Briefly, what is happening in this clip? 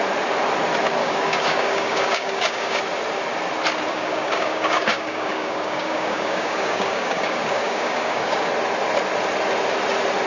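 Kubota KX91-3 mini excavator's diesel engine running steadily as the machine works, with scattered knocks and clanks throughout.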